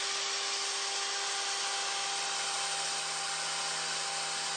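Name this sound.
CNC router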